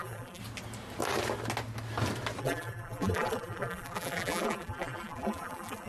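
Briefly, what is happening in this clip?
Footsteps crunching over fallen plaster and broken wood debris on a floor.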